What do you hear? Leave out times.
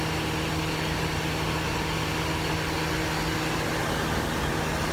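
Single-engine propeller light aircraft in flight, heard inside the cockpit: the piston engine and propeller make a loud, steady drone.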